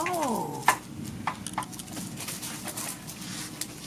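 A short wordless vocal sound from a person, gliding up and then down in pitch, followed about a second in by a sharp click and a few lighter taps, over a steady low hum.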